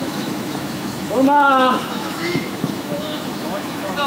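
One loud shouted call from a person at the football pitch, rising and then held for about half a second, about one and a half seconds in, with faint voices around it.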